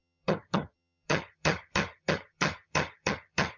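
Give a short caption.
Metal hammer striking the wooden handle scale of a knife held in a vise.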